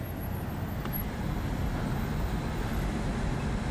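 Steady low rumble of a car's engine and tyres, heard from inside the cabin while driving in slow freeway traffic.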